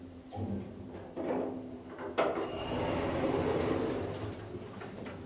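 Schindler Eurolift elevator doors sliding open as the car arrives at a floor: a few clunks, then a rumbling slide that swells from about two and a half seconds in and fades near the end.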